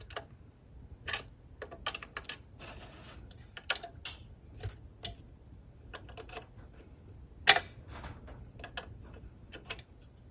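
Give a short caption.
Irregular clicks and taps of hand assembly: 3D-printed plastic parts, bolts and nuts being fitted and a small metal wrench tightening nuts.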